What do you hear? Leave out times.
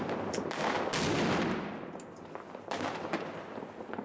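Fireworks going off.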